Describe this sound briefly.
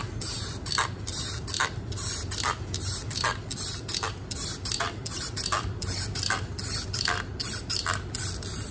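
Aviation tin snips cutting thin sheet metal along a marked line.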